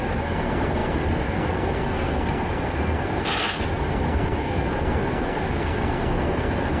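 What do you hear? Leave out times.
Continuous carbonization furnace machinery running with a steady mechanical drone.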